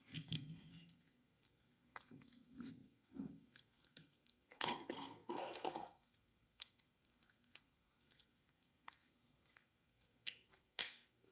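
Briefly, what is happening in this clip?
Flat-blade screwdriver prying and scraping at a motorcycle fuel pump's crimped metal rim and plastic housing: scattered scrapes and clicks, with a few sharp snapping clicks.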